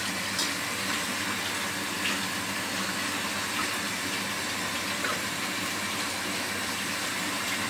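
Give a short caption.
Water running steadily from a kitchen tap as sliced potatoes are rinsed, with a few light knocks.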